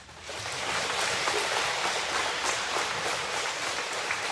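A large audience of schoolchildren applauding. The clapping starts suddenly, reaches full strength within about half a second, and then holds steady.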